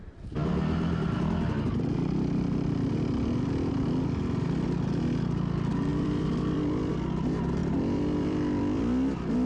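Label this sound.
dirt bike engine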